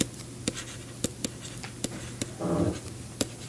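Stylus tapping and scratching on a pen tablet while handwriting: a string of irregular light clicks over a faint steady hum, with a brief voiced sound about two and a half seconds in.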